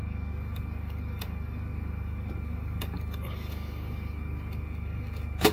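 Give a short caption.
A steady low hum with faint scattered clicks.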